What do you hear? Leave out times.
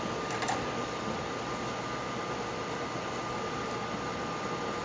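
Steady whir of a small electric motor, fan-like.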